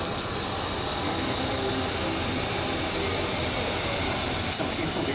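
Compact ride-on floor scrubber-dryer running as it drives over a floor mat: a steady whir and hiss from its brush and vacuum motors, with a few light ticks near the end.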